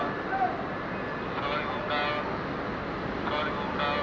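Steady, loud noise of road traffic and heavy vehicles, with indistinct voices about two seconds in.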